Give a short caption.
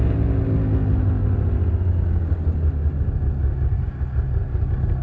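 Arctic Cat Bearcat 570 XTE snowmobile's two-stroke engine running as the machine slows and pulls up.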